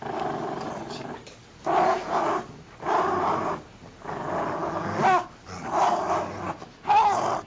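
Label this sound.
dog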